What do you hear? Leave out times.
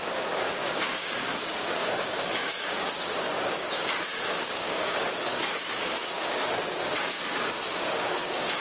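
Automatic horizontal pouch-packing machine running.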